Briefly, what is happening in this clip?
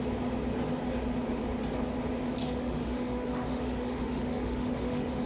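A steady machine hum with a constant low tone.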